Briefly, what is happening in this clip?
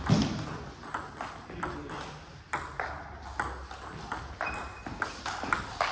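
Table tennis rally.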